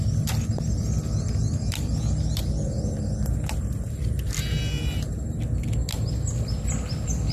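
Swamp-forest ambience over a steady low rumble: runs of quick, high, falling chirps from wildlife, one short buzzy call about four and a half seconds in, and five sharp clicks, the loudest about one and a half and five and a half seconds in.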